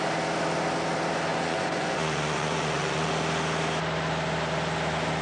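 Piper Cherokee's piston engine and propeller running in flight, a steady drone heard inside the cabin. The drone's tone shifts abruptly about two seconds in.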